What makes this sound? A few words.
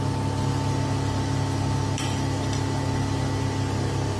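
cutlery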